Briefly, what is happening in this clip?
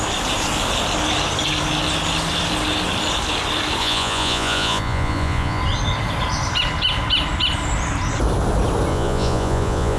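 Sacred kingfisher calling.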